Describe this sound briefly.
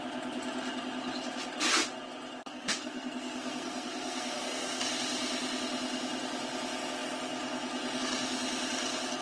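Wood lathe motor running steadily with a constant hum, with a few faint clicks and knocks from work at the spinning piece.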